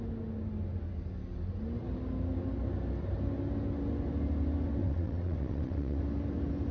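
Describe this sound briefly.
Volvo B7TL double-decker bus's six-cylinder diesel engine and drivetrain heard from on board.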